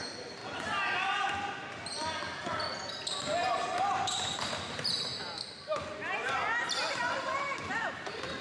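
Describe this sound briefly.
Basketball game in a gym: a ball bouncing on the hardwood floor with sharp knocks, amid shouting voices from players and spectators, all echoing in a large hall.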